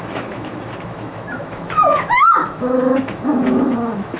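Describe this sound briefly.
Three-week-old standard poodle puppies whimpering and squealing as they play and mouth each other.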